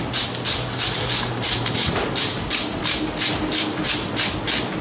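Ratchet wrench with a 13 mm socket clicking in short, even strokes, about three a second, as it unscrews the bolts holding a secondary air injection check valve to the engine block.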